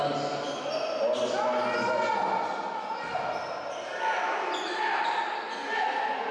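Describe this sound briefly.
Basketball bouncing on a hardwood gym floor during live play, with several voices of players and onlookers calling out, in a large reverberant gym.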